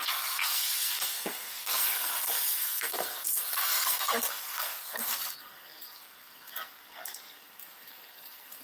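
Food sizzling in a hot pan while being stirred, with clicks and scrapes of the utensil against the pan. The sizzling stops about five and a half seconds in, leaving a few scattered clicks.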